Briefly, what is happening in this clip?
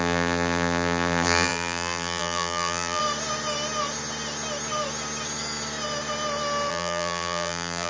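A small high-speed power grinder running steadily, cleaning up welds on a steel body patch.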